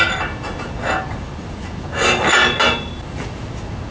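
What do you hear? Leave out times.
Steel-fabrication sounds in short cuts.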